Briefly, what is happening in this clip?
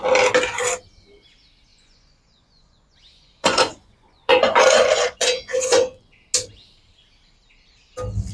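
Metal ladle scraping and knocking against a nonstick frying pan in several bursts as a thick curry is scooped out and served. Faint bird chirping in the background between the bursts.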